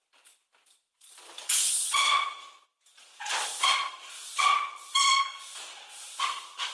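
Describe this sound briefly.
Trials bike brakes squealing in short bursts, about a dozen times, each a high, fixed-pitch squeal, several coming with a sharp knock as the wheels land on wooden pallets and planks.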